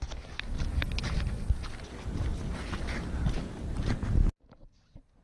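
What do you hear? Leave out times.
Footsteps walking at a steady pace on a stony dirt path, over a low rumble.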